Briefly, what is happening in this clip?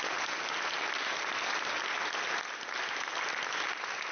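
Wedding guests applauding the newly married couple.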